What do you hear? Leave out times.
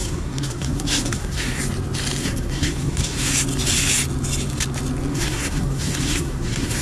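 Hands squeezing and crumbling soft reformed blocks of pasted gym chalk with glitter, pressing them into loose chalk powder: crunching and crackling with scattered sharp crackles, over a steady low hum.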